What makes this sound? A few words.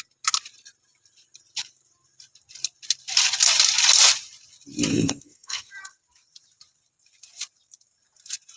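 dry brush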